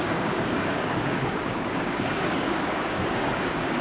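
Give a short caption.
Steady rush of lake water along the hull of a moving steam yacht, mixed with wind on the microphone.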